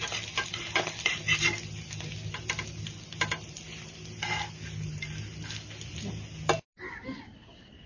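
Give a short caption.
Whole fish deep-frying in hot oil in an iron wok.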